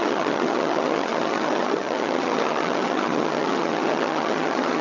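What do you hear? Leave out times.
Steady rushing of running creek water, an even, unbroken wash of noise, with a few faint clicks.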